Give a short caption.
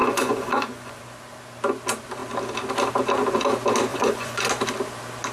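Hand screwdriver turning out the small screws that hold a hoverboard's foot-pad stopper to its frame.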